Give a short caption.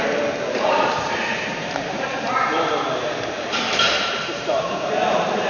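Indistinct overlapping voices of players talking in a gymnasium, echoing off the hall.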